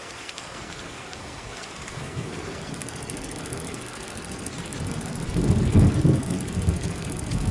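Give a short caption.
Steady rain falling.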